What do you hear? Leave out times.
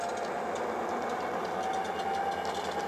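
Model Class 59 locomotive's DCC sound decoder playing an EMD two-stroke diesel engine sound through the model's small speaker as the loco runs, with a steady throb and a whine that rises slowly in pitch.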